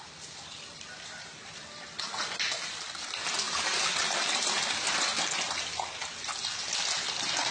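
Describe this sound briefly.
Water splashing and churning as a dense mass of catfish thrash at the surface while feeding.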